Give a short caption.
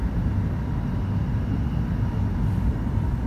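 Hokuriku Shinkansen train running, a steady low rumble heard inside the passenger cabin, with a faint steady whine in it.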